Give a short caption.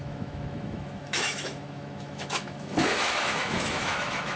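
A heavy boat hull section being slid out of the back of a van: a couple of knocks.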